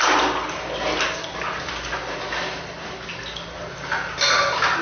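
Bathwater splashing and dripping in a large basin as a baby monkey is bathed and climbs out, with a loud splash at the start and another about four and a half seconds in.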